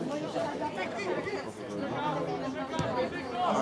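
Several people talking at once nearby, an indistinct chatter of voices, with one sharp knock about three seconds in.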